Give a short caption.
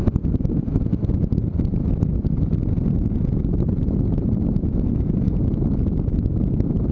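Motorcycle riding steadily along a gravel road: engine running at an even pace, with wind noise on the helmet-mounted microphone. The sound is loud, mostly low-pitched, and does not change.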